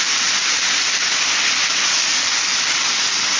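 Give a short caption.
Beef, mushrooms and glass noodles sizzling in a hot frying pan just after a sweet seasoning sauce has been poured over them: a steady, strong hiss as the sauce cooks in.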